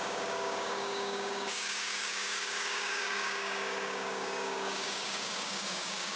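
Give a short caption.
Pre-VVVF Keihan Railway electric train running at a station, its traction motors and gears whining in several steady tones over wheel-on-rail rumble.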